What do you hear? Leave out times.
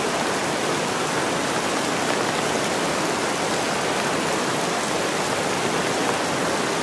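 Steady rainfall: an even, unbroken hiss of rain with no pauses or other sounds.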